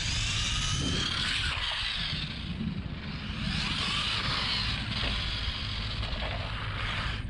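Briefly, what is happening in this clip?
Traxxas 1/16 Slash brushed electric RC truck driving on concrete: its motor and drivetrain whine rises and falls with the throttle in three runs.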